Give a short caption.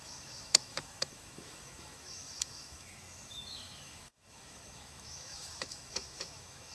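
Forest ambience with a steady high insect drone and chirring.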